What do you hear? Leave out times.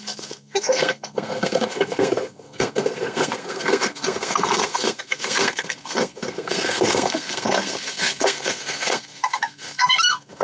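A malamute rummaging in and shoving a cardboard box.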